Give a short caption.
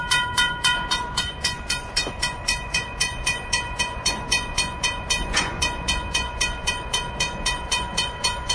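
RACO mechanical railroad-crossing bell ringing steadily, rapid evenly spaced strokes with a clear metallic ring, while the crossing is blocked by a stopped freight train.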